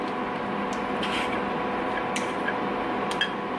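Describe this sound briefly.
Steady electrical or appliance hum in a small room, with a few faint clicks as a plastic loose-powder jar is opened and handled.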